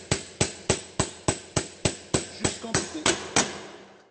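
Hammer tapping on a long steel socket set over a bearing, driving the new bearing onto a Bosch alternator's rotor shaft: a rapid, even series of light metallic taps, about three and a half a second, each with a short ring. The taps stop a little before the end.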